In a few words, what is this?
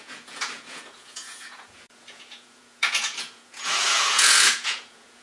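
cordless drill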